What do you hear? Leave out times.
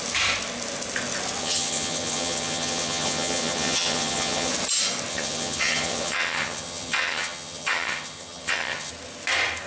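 Metal lathe running steadily while turning a steel truck rim, with a high cutting squeal.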